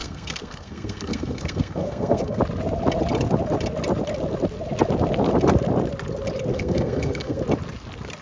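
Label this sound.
wind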